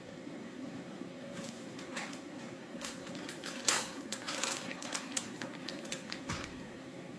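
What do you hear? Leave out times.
Scattered light clicks and taps of dishes and utensils on a dining table.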